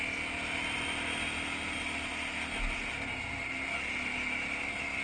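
ATV engine running steadily while the four-wheeler is ridden, with a brief low thump about two and a half seconds in.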